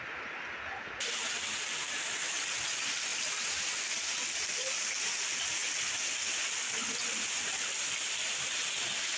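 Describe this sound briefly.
Heavy rain pouring down onto a flooded street and corrugated metal roofs, a steady hiss.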